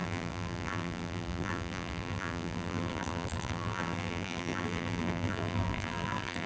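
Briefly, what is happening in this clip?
Scattered clicks of a laptop's keyboard keys and touchpad buttons.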